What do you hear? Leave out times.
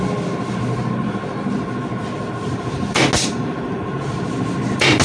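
Pneumatic nail gun firing four short, sharp shots at uneven intervals, driving fasteners to fix a wooden support brace across the corner of a canvas stretcher frame.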